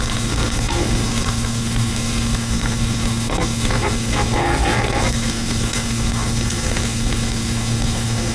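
Small plastic clicks and handling from the joints and tabs of a Transformers Warrior Class Bumblebee figure being worked by hand, a handful of scattered snaps with a short rustle about halfway through, over a steady low hum.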